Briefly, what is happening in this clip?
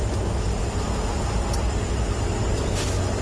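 Tractor-trailer truck driving at highway speed, heard from inside the cab: a steady low engine and road rumble, with a few faint clicks.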